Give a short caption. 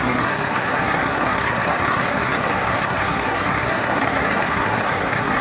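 IMT 560 tractor's three-cylinder diesel engine running steadily while the winch is used to drag logs.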